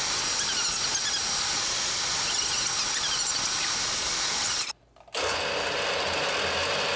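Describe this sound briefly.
A drill bit in a milling machine's chuck cutting into a steel bracket, with a steady squealing hiss.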